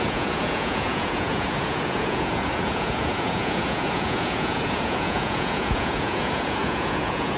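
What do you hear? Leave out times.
Fast-flowing river water running over shallow rapids, with a waterfall pouring into it.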